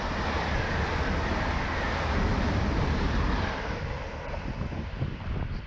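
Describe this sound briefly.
Electric passenger train passing through the station on the through line.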